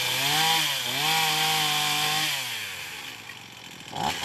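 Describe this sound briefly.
Small two-stroke chainsaw cutting down through wooden boards. Its engine pitch sags under load in each cut and climbs again between cuts, several times over.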